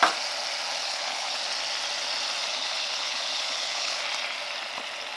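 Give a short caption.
Pork neck steaks and onions sizzling in an enamelled cast-iron pot.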